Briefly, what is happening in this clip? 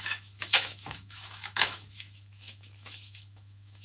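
Scalpel cutting and covering being peeled and torn off a balsa model-aircraft wing.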